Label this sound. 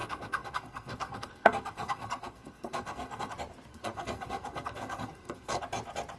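scratch ticket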